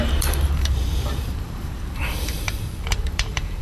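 A few light metallic clicks and scrapes of a screwdriver and feeler gauge on a valve rocker's adjuster screw, as the adjuster is turned down against the gauge to set the exhaust valve clearance, over a low steady hum. The clicks are scattered, with one early and a small cluster near the end.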